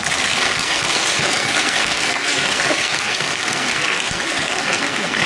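Audience applauding a choir at the end of a carol, a dense, steady clapping that eases slightly near the end.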